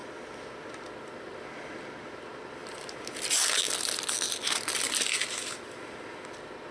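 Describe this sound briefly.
Foil trading-card pack wrapper crinkling and tearing under the fingers.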